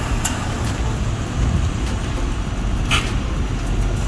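Steady low background rumble, with a brief hiss about three seconds in.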